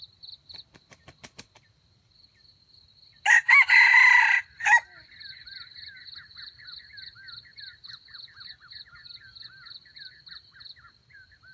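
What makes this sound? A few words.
rooster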